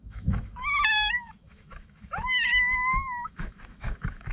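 Kitten meowing twice, the second call longer and held steady, with a few faint clicks in between.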